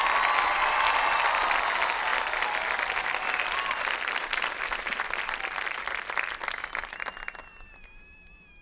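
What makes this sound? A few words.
applause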